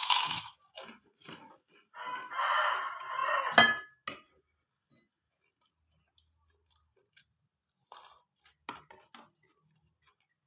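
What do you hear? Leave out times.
A person biting and chewing a crisp fried cracker: several loud, sharp crunches come as the bites are taken, and quieter crackling chewing follows between them.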